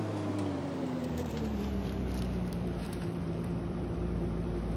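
Steady hum of operating-room machinery. One tone slides down in pitch over the first two seconds and then holds steady, a low rumble comes in, and a few light clicks sound.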